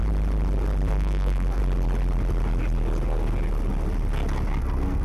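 GAZ-67 jeep's four-cylinder side-valve engine running steadily as the jeep drives along, heard from inside the open, roofless cab, with a loud low rumble throughout.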